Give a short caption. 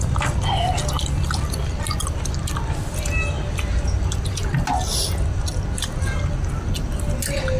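Several people eating close to the microphone: chewing, biting and crunching vegetables and grilled chicken.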